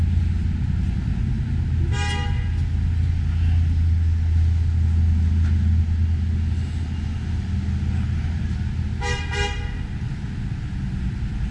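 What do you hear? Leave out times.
Low, steady rumble of street traffic, broken by short car-horn toots.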